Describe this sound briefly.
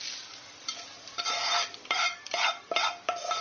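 Dry-roasted spice seeds sliding and rattling out of a non-stick kadai onto a steel plate.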